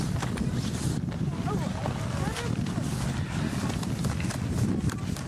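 Children's voices chattering indistinctly over wind buffeting the microphone, with a few sharp clicks.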